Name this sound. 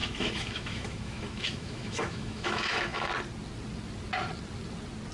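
paper carton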